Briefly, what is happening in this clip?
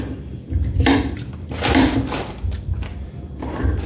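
Kitchen knife cutting pumpkin and potato on a wooden cutting board.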